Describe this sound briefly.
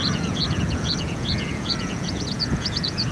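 Oriental skylark calling: a long, unbroken run of rapid, high chirping notes over a steady low rumble.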